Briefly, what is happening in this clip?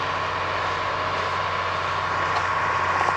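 Small motor-driven water pump running steadily, a constant drone and whine that grows louder.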